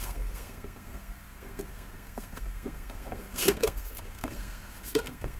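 Cardboard box being opened by hand: faint scrapes and taps as the top tuck flap is pried up, with two sharper clicks, one a little past the middle and one near the end.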